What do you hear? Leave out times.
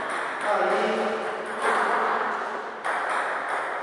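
Table tennis rally: the celluloid ball clicks sharply off rubber paddles and the table in quick succession, echoing in a hard-walled hall, with voices in the background.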